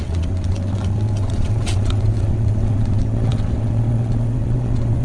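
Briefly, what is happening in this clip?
Ford Mustang driving on a dirt road, heard from inside the cabin: a steady engine note over constant tyre and road rumble, with scattered small clicks and rattles.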